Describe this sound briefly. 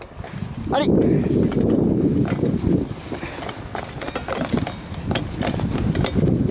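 Dogsled moving over snow behind a pair of sled dogs: runners scraping and crunching along the packed trail, with wind on the microphone.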